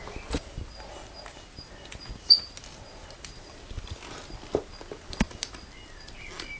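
Braided power-flush hoses and brass hose fittings being handled and coupled: scattered small clicks and knocks, with one sharp metallic clink about two and a half seconds in.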